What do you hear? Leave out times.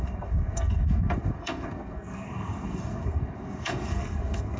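Scattered metal clicks and clinks of hand tools and a steel brake drum being handled at a car's front wheel hub, with a few louder knocks spread through.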